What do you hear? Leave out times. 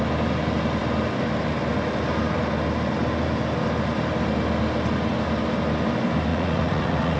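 Maxxi Bimo tracked combine harvester's engine running steadily at a loud, even level as the machine crawls across a ditch.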